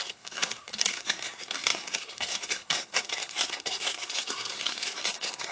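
Gift-wrapping paper crinkling and rustling in quick irregular crackles as hands fold it and press it down around a box.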